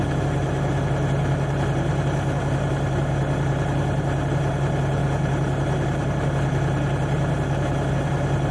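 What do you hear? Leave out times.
Diesel engine of an LS backhoe idling steadily, a constant low hum with no change in speed.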